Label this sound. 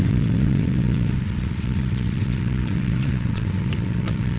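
engine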